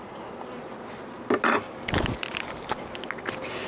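Steady high insect chirring, typical of crickets, over the hum of honeybees on an open hive frame. Near the middle come two short, loud handling noises, followed by a few light clicks.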